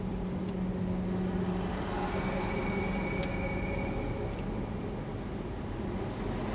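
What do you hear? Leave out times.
Inside a slow-moving car on a wet road: steady engine and road rumble.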